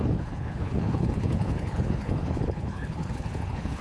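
Wind buffeting the microphone, a gusty low rumble, with faint short chirps and distant voices in the background.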